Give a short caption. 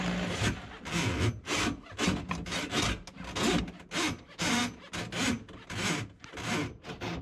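Electric drum drain auger running as its cable works into a kitchen sink drain line plugged with grease. The motor runs steadily.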